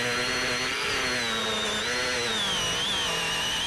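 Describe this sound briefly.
Dremel rotary tool with a cut-off wheel running at high speed and cutting through the hard plastic cover of a cabin air filter housing.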